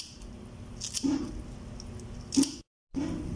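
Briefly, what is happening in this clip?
Kitchen scissors snipping spring onion stalks into small pieces.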